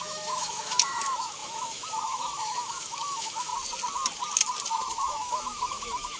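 Chorus of many zebra doves (perkutut) cooing at once, their overlapping arched coos running without a break. A few sharp clicks cut through, the loudest about a second in.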